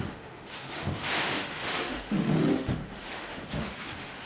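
Rustling of a large TV panel's protective wrap as it is pulled off and the set is lifted out of its cardboard box, with a few dull knocks and a brief voice about halfway through.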